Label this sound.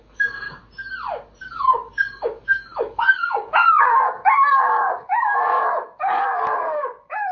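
dog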